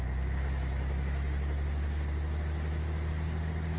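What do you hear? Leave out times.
Scania 113H truck's 11-litre straight-six diesel engine running under way, heard from inside the cab as a loud steady drone.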